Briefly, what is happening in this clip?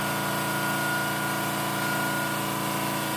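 Park Industries Saber 5-axis CNC bridge saw running, its blade slowly cutting through a kitchen countertop stone slab with a steady whine of several tones.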